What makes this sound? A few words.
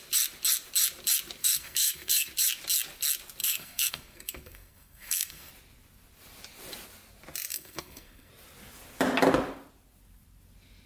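ratchet wrench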